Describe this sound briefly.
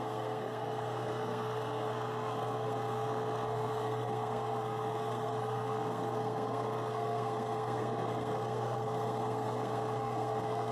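Bell & Howell 253 AX 8mm projector's electric motor running steadily with its fan, gears and drive belt turning, a steady hum with a few constant tones. The mechanism is running empty, with no film threaded, on its first run after a power-cord replacement.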